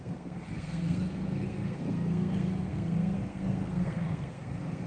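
A steady low mechanical hum, like a motor or engine running, that grows louder about a second in.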